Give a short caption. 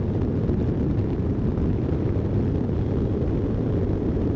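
Steady, loud wind rush and buffeting on a wing-mounted camera of an electric ultralight plane during its final approach and landing roll.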